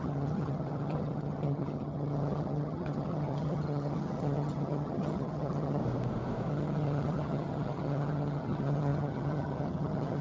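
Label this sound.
bus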